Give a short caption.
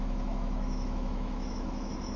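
Diesel engine of an Alexander Dennis Enviro 400 double-decker bus running under way, heard from inside the upper deck.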